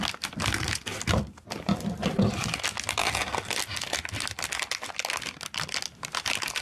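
Scissors cutting open a foil-lined plastic dog-treat pouch, then the pouch crinkling and crackling as fingers pull it open and reach inside.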